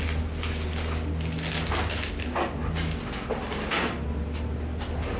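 A folded paper care card tied to a handbag's handle being handled and picked open: paper rustling with a few sharp clicks, the loudest about four seconds in, over a steady low hum.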